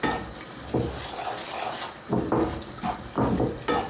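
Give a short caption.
Wooden spoon stirring and scraping dry whole-wheat flour around a frying pan, in a series of irregular scrapes. The flour is being dry-roasted on low heat without any oil.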